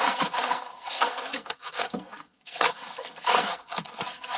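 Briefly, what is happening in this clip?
Snow being scraped and knocked off a cabin's roof edge with a hand tool.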